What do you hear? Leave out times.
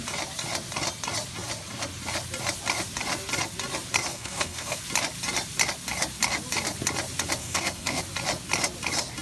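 Metal spatula scraping and clanking in quick, steady strokes against a large iron wok as chicken jalfrezi is stir-fried, over a steady sizzle from the frying sauce.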